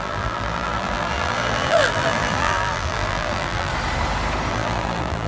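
Volvo FH heavy truck with a loaded low-loader trailer driving past, its diesel engine and tyres running steadily. A short sharp noise a little over one and a half seconds in is the loudest moment.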